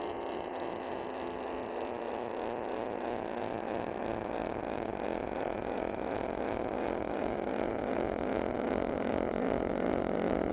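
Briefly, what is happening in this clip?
Audio rendering of the Big Bang.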